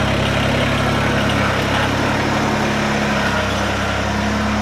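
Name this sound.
tractor engine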